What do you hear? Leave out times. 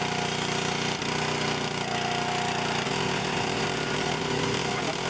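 Small gas engine of a hydraulic log splitter running steadily while logs are split.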